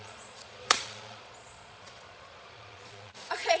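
A single sharp tap about a second in, over a faint steady hum; a voice starts speaking near the end.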